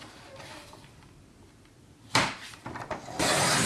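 Paper trimmer's sliding blade drawn along its rail, cutting through cardstock: a sharp knock a little past halfway, then the steady scraping slide of the blade near the end.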